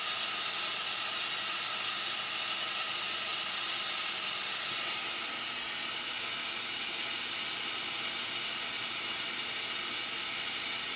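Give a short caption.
Steady hiss of carbon dioxide and foam forcing out from under the partly lifted crown cap of a gushing homebrew milk stout bottle. The beer is badly over-carbonated, which the brewer suspects is caused by an infection.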